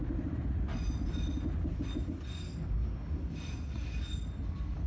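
Train carriage running on a curve, heard from inside: a steady low rumble, with the wheels squealing high and thin several times as their flanges bind on the curving rails.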